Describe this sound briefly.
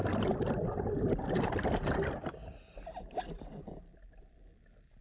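A diver breathing through a scuba regulator underwater.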